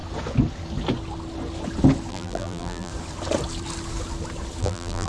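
Fishing gill net being hauled by hand out of the sea into a boat: irregular splashes and slaps of wet mesh and water every second or so, over wind on the microphone and a steady low hum.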